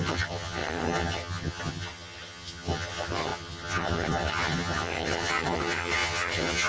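A dog splashing about in lake water, in irregular splashes.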